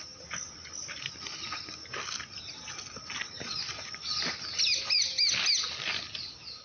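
Countryside ambience: a steady high-pitched insect buzz, with a bird giving a quick run of arching chirps about five seconds in.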